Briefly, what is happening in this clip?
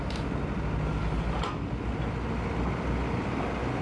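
Double E remote-control toy excavator working its arm.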